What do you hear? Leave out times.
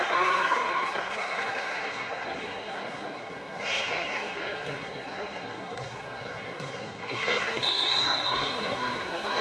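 Volleyball being played in an echoing sports hall: high girls' voices calling and shouting throughout, with sharp thuds of the ball being struck or hitting the floor a few times.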